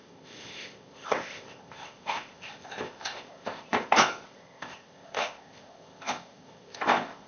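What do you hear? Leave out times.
Irregular light clicks and knocks, a dozen or so, from hands handling the parts of an opened Epson T60 printer.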